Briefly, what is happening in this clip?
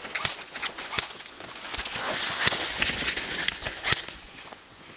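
Footsteps of someone moving quickly through forest undergrowth: leaf litter and branches rustling, with sharp twig snaps at irregular intervals.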